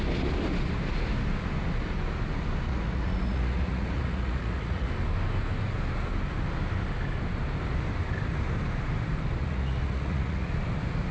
Taoyuan - Traffic Noise
Traffic Noise, Underpass, Train traveling through, Sony PCM D50 + Soundman OKM II